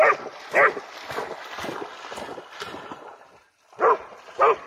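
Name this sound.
dog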